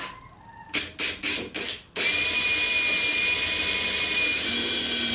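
Cordless drill giving a few short bursts, then running steadily, drilling a pilot hole for a nail through a boat's wooden rail. Its whine shifts slightly in pitch about two-thirds of the way through.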